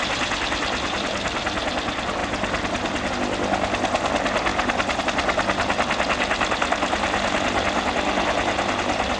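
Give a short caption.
Fuji-Bell 204B-2 helicopter running on the ground with its main rotor turning: a steady turbine engine noise under a fast, even beat from the two-blade main rotor.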